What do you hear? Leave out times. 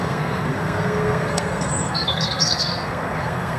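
Steady low rumble of an Airbus A380's jet engines at taxi power.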